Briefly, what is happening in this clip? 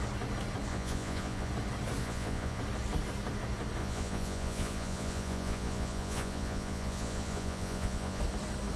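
Steady low hum and rumble of laundromat washing machines running.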